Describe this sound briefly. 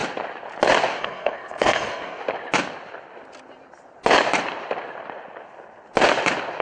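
Winda Strong Man 16-shot consumer fireworks cake firing: a string of sharp bangs, each shell bursting into a fading crackle.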